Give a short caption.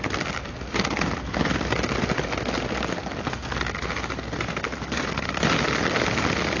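Roller skate wheels rolling over a rough road surface.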